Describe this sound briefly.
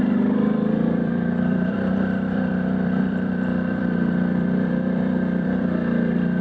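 Can-Am Outlander ATV engine running steadily under way.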